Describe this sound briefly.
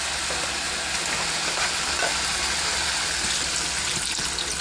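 Beef and seasonings sizzling in a pot, a steady hiss.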